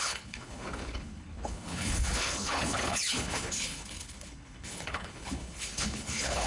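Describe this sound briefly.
Irregular rubbing and rustling handling noise from a hand-held camera being moved around a motorcycle.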